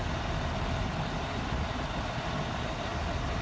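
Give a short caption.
Caterpillar 140H motor grader's diesel engine idling steadily, with a few brief knocks over it.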